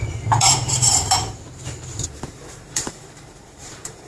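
Metal spoon scraping and clinking against a small steel cup as sesame oil is scraped out of it into a pot, with a few scratchy strokes in the first second and a half, then three light clicks.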